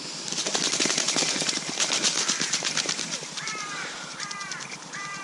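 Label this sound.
duck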